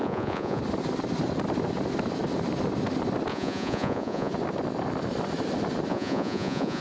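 Tracked post pile driver drilling a steel post down the hole, running loud and steady with a rapid, continuous hammering rattle over its engine.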